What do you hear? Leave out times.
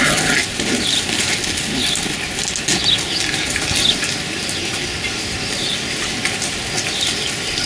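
Beagle puppies giving short yips and whimpers now and then.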